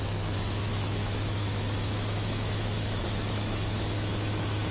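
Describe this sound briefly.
Eurofox microlight's Rotax 912 flat-four engine and propeller running steadily at full power for a climb, a deep, even drone heard through the cockpit intercom.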